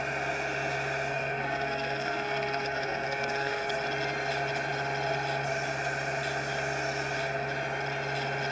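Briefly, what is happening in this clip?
Siloking self-propelled feed mixer wagon running, heard from inside its cab: a steady machine drone with a strong low hum.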